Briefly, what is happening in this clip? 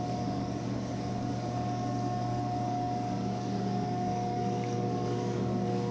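Steady mechanical hum of a ceiling ventilation fan, an even drone with a few fixed tones and no change in level.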